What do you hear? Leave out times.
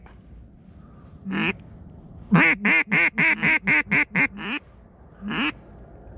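Hunter's duck call blown in a series of evenly spaced quacks, a pause.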